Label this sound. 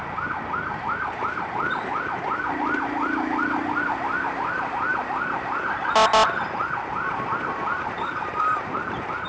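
siren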